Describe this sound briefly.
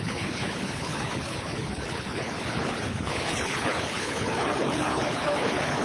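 Typhoon-force wind and heavy rain, a loud steady rush with gusts buffeting the phone's microphone.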